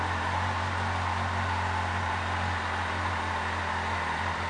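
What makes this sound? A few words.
motorcycle engine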